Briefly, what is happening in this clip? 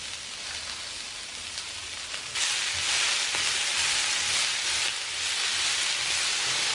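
Onion, celery and bell peppers sizzling and being stirred in a hot cast-iron skillet.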